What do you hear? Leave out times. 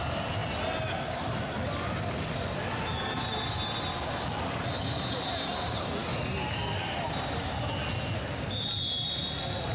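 Busy volleyball gym din: players' voices and calls echoing in a large hall, balls bouncing and being struck, with short high squeaks typical of sneakers on the hardwood court.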